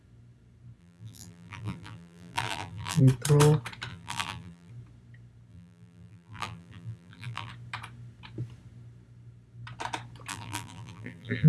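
Typing on a computer keyboard: bursts of quick keystrokes about two and a half to four and a half seconds in and again near the end, with sparser clicks between.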